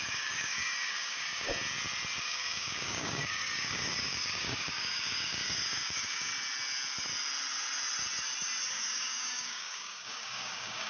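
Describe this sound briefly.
Angle grinder with a thin cutting disc cutting into a metal alternator bracket held in a vise, a loud, steady, high grinding hiss.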